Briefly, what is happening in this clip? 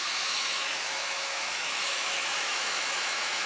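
Electric angle grinder running and grinding steel held in a vise: a steady motor whine under a loud grinding hiss.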